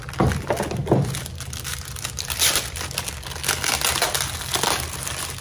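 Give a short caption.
Clear plastic bags crinkling and crackling in irregular bursts as they are handled and pulled open.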